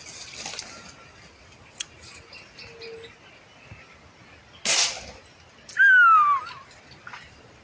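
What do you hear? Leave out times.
Air rifle shot.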